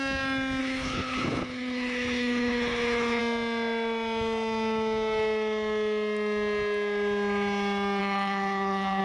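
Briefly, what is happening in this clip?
STH-10 fire siren sounding a steady high tone.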